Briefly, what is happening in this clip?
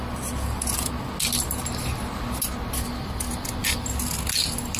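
Scissors making a few short, scattered snips while cutting tiny paper shapes, faint over a low steady hum.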